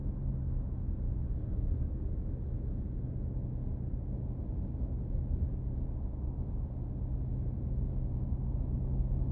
Campello, Alicante, Spain - (24 BI) Inside of a car on a highway
Recording of a car atmosphere with windows closed on a highway.
Recorded with Soundman OKM on Zoom H2n.
Comunitat Valenciana, España, 8 November 2016